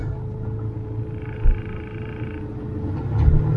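Low rumble of a car rolling slowly, heard from inside the cabin, with a faint steady hum and a brief thump a little under two seconds in; the rumble swells near the end.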